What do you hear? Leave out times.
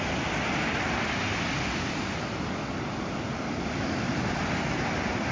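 Ocean surf breaking and washing up a sandy beach.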